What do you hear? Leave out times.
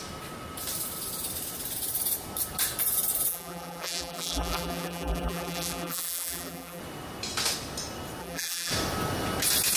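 MIG welder arc crackling and hissing in short bursts as tube joints are tacked.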